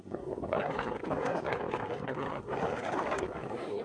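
Loud, uneven wind noise buffeting the phone's microphone.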